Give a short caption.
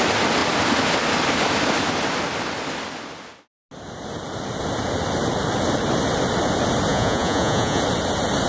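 Steady rush of a waterfall and of whitewater rapids in high water.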